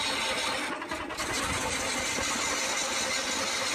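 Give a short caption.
Belt-driven wood lathe spinning a coconut palm log while a long gouge cuts into it: a steady rough cutting noise over the lathe's hum.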